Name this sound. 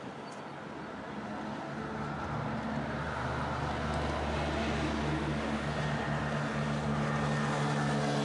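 vehicle engine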